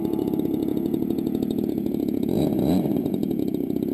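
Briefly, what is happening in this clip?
RC model airplane's engine heard from a camera mounted on the plane. It idles with a steady tone.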